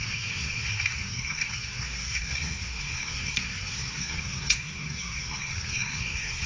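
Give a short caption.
Steady insect drone: two high-pitched tones that hold without a break, with a low rumble underneath.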